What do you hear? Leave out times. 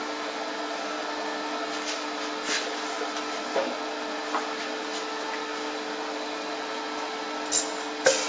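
Steady hum of running workshop equipment.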